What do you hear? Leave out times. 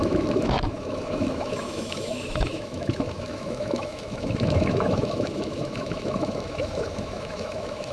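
Underwater audio from a diver's camera.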